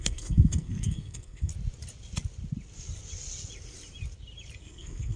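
Outdoor rural ambience with faint bird chirps, strongest a little past the middle, over irregular low thumps and scattered short clicks.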